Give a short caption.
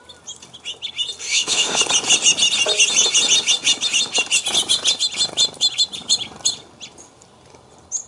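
Small songbirds at a feeder: scattered short high chirps.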